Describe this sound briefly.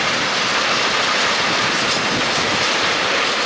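A long freight train of tank wagons hauled by an electric locomotive rolls steadily past, its wheels clattering over the rails.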